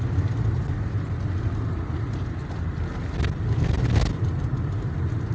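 Car rumble heard inside the cabin: engine and tyre noise as the car drives on a dirt road. A knock comes about three seconds in, followed by a short burst of noise.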